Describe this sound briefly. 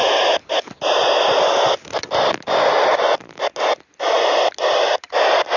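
Handheld FM radio's speaker hissing with static that cuts in and out abruptly over and over, as the squelch opens and closes on a fluttering ISS downlink signal.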